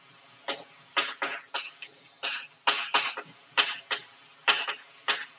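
Chalk writing on a blackboard: a series of short, sharp chalk taps and scratches, irregular, about two a second, as words are written out.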